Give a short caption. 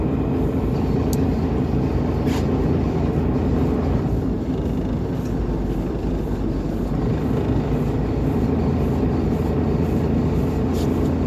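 Fishing boat's engine running steadily, a low drone, with a few faint clicks over it.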